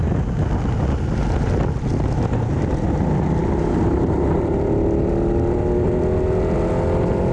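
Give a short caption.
Ducati 1299 Panigale's Superquadro L-twin engine running at road speed, heard on board over loud wind rush.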